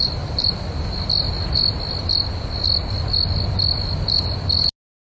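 Insects trilling steadily at one high pitch, with louder pulses about twice a second, over a low rumble. The sound cuts off suddenly near the end.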